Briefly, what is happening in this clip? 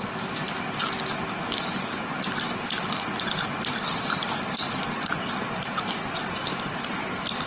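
A person eating rice and mutton kosha with her fingers, chewing with many short, sharp clicks and smacks at irregular intervals.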